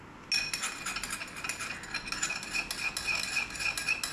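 A metal spoon stirring thick sauce in a small ceramic bowl, clinking quickly and repeatedly against the sides with a light ringing tone. The stirring starts about half a second in.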